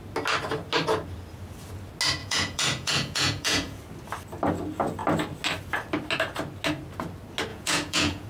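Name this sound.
hammer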